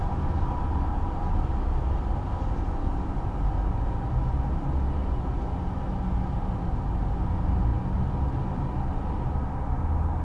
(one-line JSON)
{"title": "Utena, Lithuania, big metallic sculpture drone", "date": "2021-03-25 18:10:00", "description": "Metallic sculpture in the yard of art school. Multichanel recording: omni, contact, geophone.", "latitude": "55.50", "longitude": "25.59", "altitude": "112", "timezone": "Europe/Vilnius"}